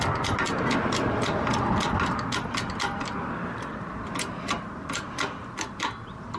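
Hydraulic bottle-jack shop press being pumped to drive a frozen bearing into a Sur Ron Light Bee jackshaft: a quick, even run of sharp clicks, about four a second, that stops near the end.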